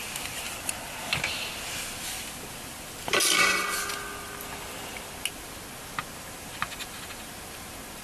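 Small metal hand tools working on a guitar effects pedal: a few faint ticks, and one louder metallic clink with a short ring about three seconds in.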